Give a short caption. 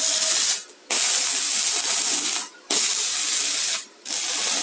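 Stick-welding arc from a mini 250 stick welder's rod electrode, sizzling loudly as the rod burns.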